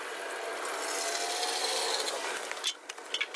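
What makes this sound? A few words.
water sloshing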